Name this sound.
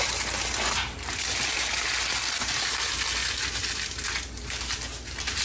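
aluminium foil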